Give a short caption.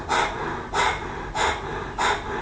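A woman doing Kundalini breath of fire.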